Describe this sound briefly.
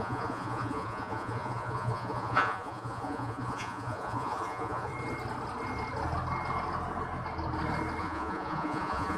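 Toyota 5-ton forklift engine running at a steady idle.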